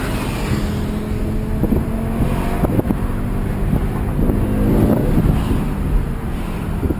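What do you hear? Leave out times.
BMW M6's naturally aspirated V10 engine heard from inside the cabin while driving.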